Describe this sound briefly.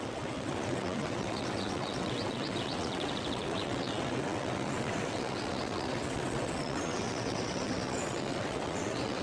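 Steady rushing of a flowing stream.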